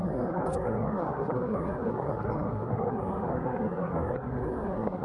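Lava fountain jetting from a volcanic vent: a loud, steady rushing noise, with a few faint sharp crackles over it.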